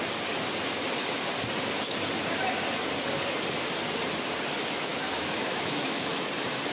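Steady, dense crowd noise from spectators at a futsal match, with a few faint short knocks.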